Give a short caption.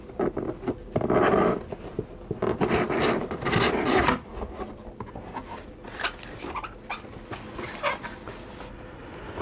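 Packing tape being peeled and ripped off a cardboard box, with cardboard scraping and handling.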